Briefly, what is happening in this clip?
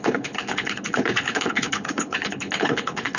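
Fast typing on a Zebronics Max Pro full-size mechanical keyboard: a dense, irregular run of key clicks and clacks, broken by a few brief pauses.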